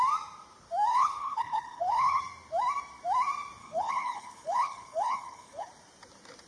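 Lar (white-handed) gibbon calling: about a dozen rising whoops that come quicker and shorter, then fade, in the pattern of a gibbon great call.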